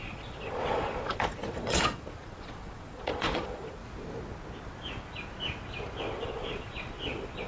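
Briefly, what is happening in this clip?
Mostly very quiet, with a few faint knocks and clicks on the workbench.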